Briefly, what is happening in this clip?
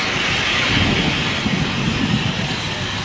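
Steam tank locomotive No. 90 working slowly out of the station with its train.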